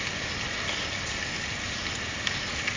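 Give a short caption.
Steady rainfall: a dense, even patter of drops, with a few louder single drops standing out.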